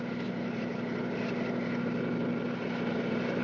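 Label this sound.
machinery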